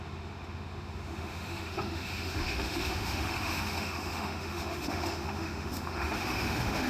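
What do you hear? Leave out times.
Jeep Wrangler Rubicon's engine running low and steady.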